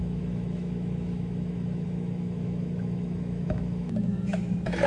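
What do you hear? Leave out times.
Steady hum of a cafe appliance motor, with a few light knocks of cups and utensils.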